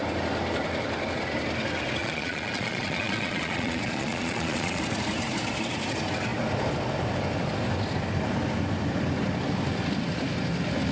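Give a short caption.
Loco-hauled passenger train hauled by Class 47 diesel locomotives running, heard from an open carriage window: steady rumble and wheel clatter on the rails.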